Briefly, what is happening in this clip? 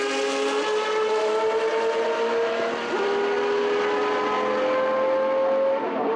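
Mazda 787B's four-rotor rotary engine at full throttle as the car accelerates away.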